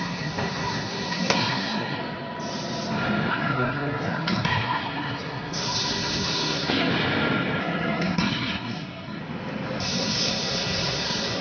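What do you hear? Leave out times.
Fully hydraulic die forging hammer at work on a red-hot workpiece in a closed die: a few sharp metal blows, over steady machinery noise with a faint whine.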